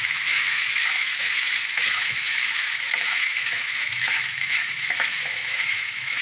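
Wooden spatula stirring and scraping cooked coconut rice around a pan, with soft irregular clicks of the spatula against the pan over a steady hiss.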